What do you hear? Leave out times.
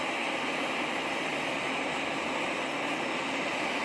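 Handheld gas torch burning with a steady, even hiss, its flame played into a ceramic melting dish to preheat it up to temperature before the borax flux goes in.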